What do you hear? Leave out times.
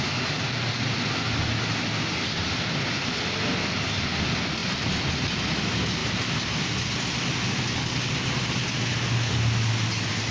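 Amusement-park kiddie car ride running, its toy cars rolling around their circular track with a steady rumble and hiss over a low hum.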